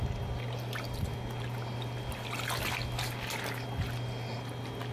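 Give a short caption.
Water sloshing and trickling as wet clothes are pressed down and swished by hand in a plastic tub of fabric-softener rinse water, with irregular small splashes. A steady low hum runs underneath.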